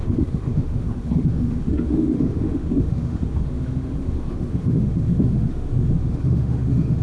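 Gusty low rumble of wind buffeting the camera microphone over a boat's motor running.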